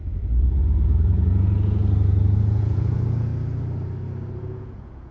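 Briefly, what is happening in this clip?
BMW F10 550xi's twin-turbo V8 running through a custom 3-inch exhaust: a steady low idle.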